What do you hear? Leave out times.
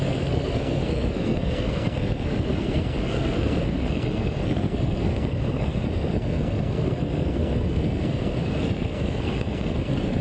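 Yamaha MT-09 Tracer motorcycle under way at speed: its three-cylinder engine running under heavy wind rush on the microphone, a loud, steady low rumble.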